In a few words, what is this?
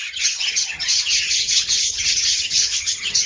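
budgie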